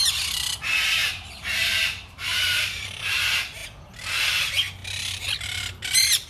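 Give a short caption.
Caged parrots squawking.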